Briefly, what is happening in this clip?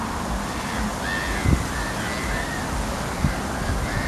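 Waterbirds calling.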